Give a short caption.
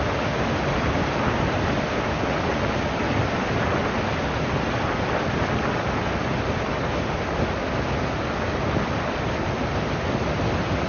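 Steady rushing wind noise on the microphone of a camera riding on a moving vehicle, even throughout, with no engine note or voices standing out.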